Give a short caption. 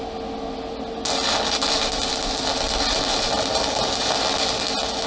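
Stick (arc) welding with a 3/32-inch 7018 rod at about 102 amps on quarter-inch steel plate. After a faint steady hum.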